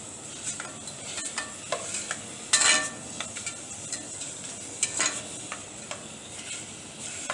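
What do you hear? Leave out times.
Metal slotted spatula stirring and scraping chopped tomato concassé in a stainless-steel saucepan, with irregular clicks and scrapes of metal against the pan, over a steady sizzle as the sauce cooks down on slow fire to evaporate its moisture.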